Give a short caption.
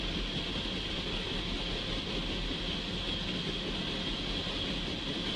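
Tank cars of a freight oil train rolling past steadily: a continuous, even rumble of wheels on rail.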